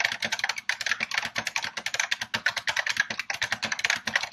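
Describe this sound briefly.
Fast continuous typing on a Unicomp Ultra Classic buckling-spring keyboard.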